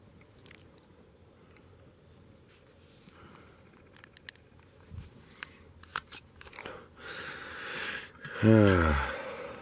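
Handling noises: scattered crunches and clicks as someone moves about inside a vehicle, then a rising rush of noise. Near the end comes a loud, short, low groan that slides down in pitch.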